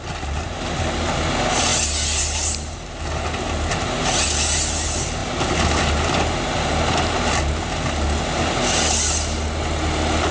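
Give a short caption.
Valmet 941.1 harvester's diesel engine running steadily while the harvester head processes pine logs.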